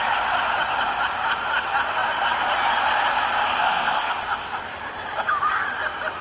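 Studio audience laughing.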